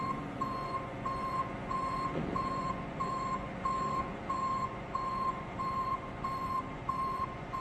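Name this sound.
backup alarm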